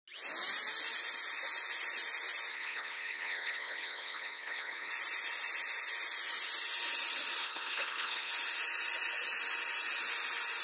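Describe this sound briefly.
Electric blow duster running in one long continuous blast: a steady rush of air with a faint motor whine, blowing dust out of a laptop's cooling fan and heatsink fins.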